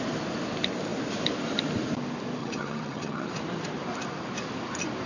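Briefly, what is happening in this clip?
Key clicks from a smartphone's on-screen keyboard as a message is typed.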